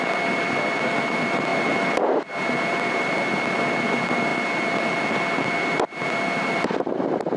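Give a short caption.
Steady cabin noise of a Grumman single-engine propeller plane's engine and propeller at taxi power.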